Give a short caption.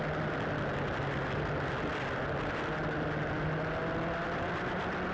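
Vintage racing go-kart's two rear-mounted engines running hard and loud on track.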